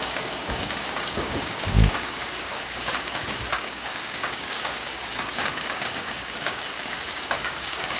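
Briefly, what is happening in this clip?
Outdoor ambience: a steady hiss with many faint scattered ticks.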